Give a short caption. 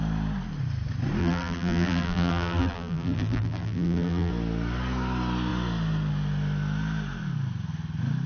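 Side-by-side UTV engines. One idles steadily close by while another revs up and falls back again and again, spinning donuts in the mud, with its tyres churning and throwing mud.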